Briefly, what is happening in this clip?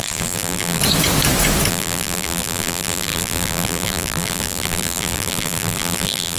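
Antique key-wound pocket watch ticking steadily and fast. Louder irregular clicks and knocks come from the case being handled and its back cover opened.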